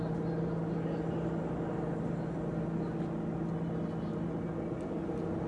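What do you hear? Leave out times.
Motor vehicle engine running.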